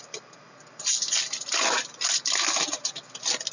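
Hands crinkling and rustling trading-card pack wrappers and cards in a quick run of crackles starting about half a second in, loudest around the middle.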